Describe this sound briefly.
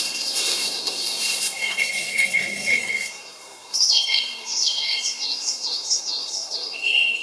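Woodland birdsong.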